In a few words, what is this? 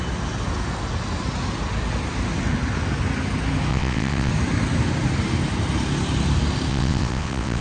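traffic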